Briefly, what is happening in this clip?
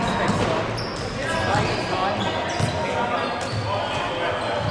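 Basketball game in a large gym: a ball bouncing on the wooden court amid the chatter and calls of players and spectators, echoing in the hall.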